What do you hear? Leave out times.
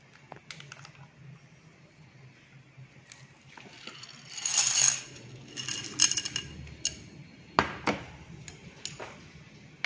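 A plate clattering on a hard surface.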